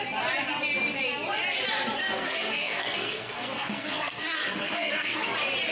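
Background chatter of several people talking at once, with overlapping voices and no single clear speaker.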